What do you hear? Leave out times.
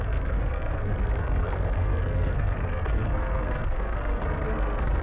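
Loud, steady running of a David Brown 770 Selectamatic's 2.4-litre three-cylinder diesel engine, heard close up, working under load as the tractor pulls a mounted plough through the soil.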